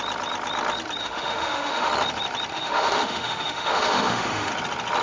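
Diesel engine of an old semi truck, left sitting for 25 years and running on stale diesel, revved by hand in several surges over its idle, with a rapid high ticking through the first half. It sounds like she's hurt and doesn't sound exactly like it should.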